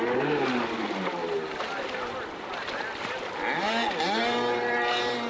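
Stand-up jet ski's two-stroke engine revving hard during freestyle manoeuvres, its pitch swooping up and down as the throttle is worked, with a sharp drop and climb back about three and a half seconds in.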